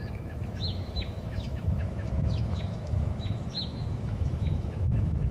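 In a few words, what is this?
bird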